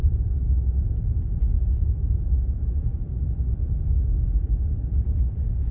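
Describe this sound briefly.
Steady low rumble of a vehicle driving on packed beach sand, heard from inside the cabin: engine and tyre noise.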